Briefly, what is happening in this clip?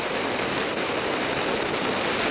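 Steady rush of wind over the camera microphone on a fast road-bike descent.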